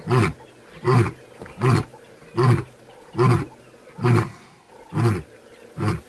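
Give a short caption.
Male lion roaring.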